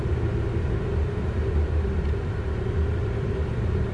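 Steady cockpit noise of a Learjet 60XR business jet in flight on final approach with the landing gear down: a low, even rumble of airflow and engines with a faint steady hum above it.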